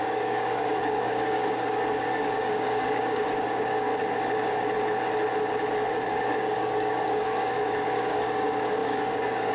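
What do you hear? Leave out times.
Benchtop drill press motor running at a steady speed with a constant hum and whine while a number 29 twist drill bores into an aluminium block.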